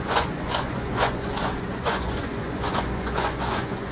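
A Yuxin Little Magic megaminx being turned quickly by hand: faint, irregular plastic clicks of its faces turning, several a second. The puzzle is straight out of the box, with no setup done to it.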